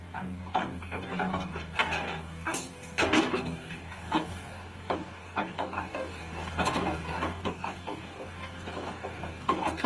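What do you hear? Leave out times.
Komatsu PC210 hydraulic excavator's diesel engine running steadily as it loads broken rock into a dump truck.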